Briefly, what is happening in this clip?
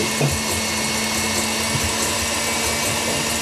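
Electric stand mixer running steadily at speed, whipping chickpea cooking water (aquafaba) into a foam: an even whir with a constant hum.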